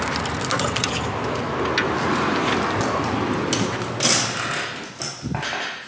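Keys jangling and the clicks and clatter of a door being unlocked and opened, over a steady outdoor hiss. The background drops to a quiet room about five and a half seconds in.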